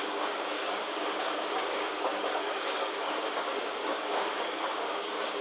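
Hoover DYN 8144 D front-loading washing machine turning its drum with a load of laundry during a wash: a steady motor hum and churning, with scattered clicks and a sharper knock about two seconds in.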